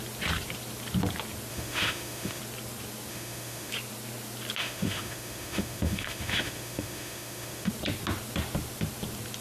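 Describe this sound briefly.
Soft butter slime being stretched, squeezed and poked by hand, making irregular small sticky clicks and pops, over a faint steady hum.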